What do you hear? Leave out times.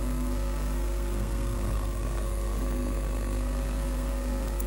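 Steady low electrical hum.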